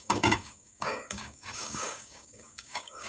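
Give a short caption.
Eating sounds: a person chewing and smacking their lips, mixed with irregular short knocks and clicks.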